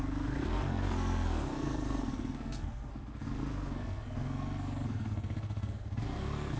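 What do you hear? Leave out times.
Dirt bike engine revving hard in repeated bursts, its pitch rising and falling, as the bike claws up rock ledges.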